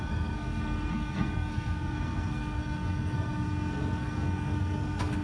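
Steady machine hum: a low rumble with several steady whining tones over it, and two faint clicks, one about one and a half seconds in and one near the end.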